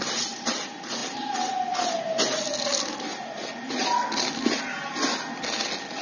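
Dry basmati rice grains rustling and scraping on a steel plate as fingers push and spread them, in irregular strokes.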